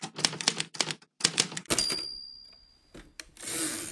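Typewriter typing: a quick run of keystrokes, then a single bell ding about two seconds in that rings away, followed near the end by a sliding swish and knock of the carriage being returned.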